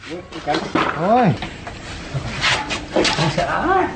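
Brief wordless calls from men straining to shift a heavy tank, with two sharp knocks, about a second in and again past the three-second mark, as wooden boards are set down on a tiled floor.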